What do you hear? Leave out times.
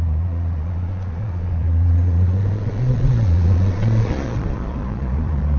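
BMW M340i's turbocharged 3.0-litre straight-six, fitted with an aftermarket cat-back exhaust, downpipe and stage 2 tune, pulling under throttle, heard from inside the cabin.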